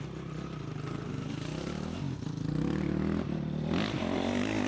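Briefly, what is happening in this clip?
Off-road vehicle's engine running.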